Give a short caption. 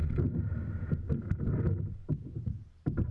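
Plastic kayak being pulled out from under a wooden rack and dragged over the ground, its hull rumbling, bumping and scraping, heard through a camera mounted on the kayak.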